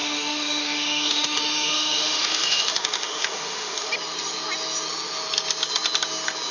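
A wooden block knocked quickly against the edges of tongue-and-groove boards to drive them together, in three short runs of sharp taps, with a steady machine hum underneath.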